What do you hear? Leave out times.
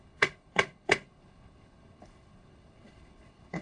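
Hammer tapping a nail used as a punch, setting pilot marks in a metal mounting plate on an outboard's lower unit: sharp metallic taps in short groups, including a quick run of five.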